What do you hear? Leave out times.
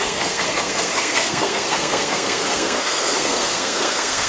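Steam-hauled train heard from an open carriage window: steam hissing from the locomotive and the coaches rattling along the track.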